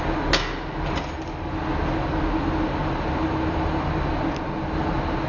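Steady roar and hum of a glassblowing hot shop's gas-fired furnace, with a few sharp metal clinks about half a second in, a little after a second, and near the end.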